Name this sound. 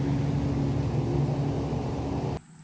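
engine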